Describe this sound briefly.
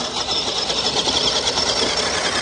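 Radio-controlled scale truck's electric motor and gearbox whining under load as it drives up a steep, muddy slope, slowly getting louder.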